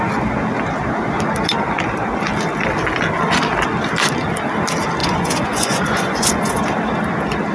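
A dog chewing meat scraps from a foam tray: scattered soft clicks and crunches of teeth on food, the sharpest about a second in, over a steady low hiss.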